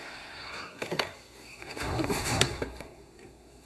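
Plastic screw cap of a small jar of craft paint being twisted open: a scraping rasp, then a few sharp clicks about a second in, and a louder cluster of clicks and knocks between two and three seconds in as the cap comes off and is handled.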